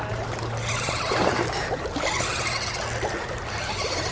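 Spinning reel being cranked while fighting a large hooked fish, with small irregular ticks over a steady wash of water noise.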